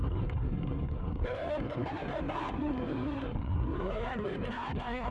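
Keeway Cafe Racer 152 motorcycle, a 150 cc single, riding on the road as heard on the rider's camera: a loud, steady rush of engine and road noise that starts suddenly just after the start.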